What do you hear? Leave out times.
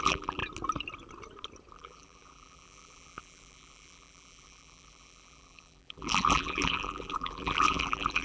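Scuba regulator exhaust underwater.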